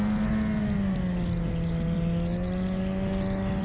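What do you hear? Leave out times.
Snowmobile engine running under way, heard from on the machine.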